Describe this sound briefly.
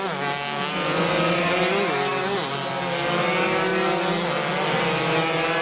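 Several two-stroke 120cc underbone race motorcycles racing at full throttle. Their overlapping engine notes rise and fall again and again as they rev through the gears and brake for the corners.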